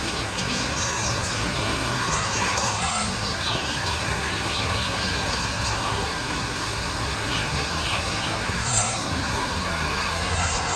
Rab, park, San Marino
birds in park and some noise
Primorsko-Goranska županija, Hrvatska